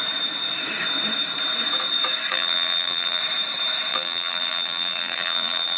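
Model train running along the track pulling a line of trucks: a steady high-pitched electric motor whine over the rolling noise of the wheels on the rails.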